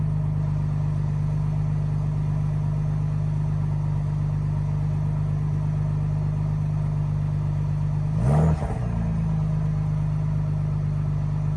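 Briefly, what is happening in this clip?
Ford Bronco Raptor's twin-turbo V6 idling steadily through its exhaust.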